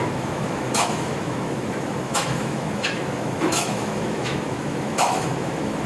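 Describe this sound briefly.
About ten sharp knocks of a metal utensil against a metal tray, at uneven intervals, over a steady background hum.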